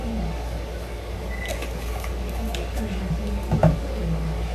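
Steady low room hum with faint low murmuring and soft handling noises, and a single sharp knock about three and a half seconds in.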